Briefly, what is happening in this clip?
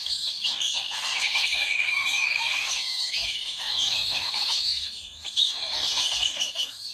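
Many black kite chicks calling at once: a loud, unbroken chorus of shrill, high whistles and quavering trills overlapping one another.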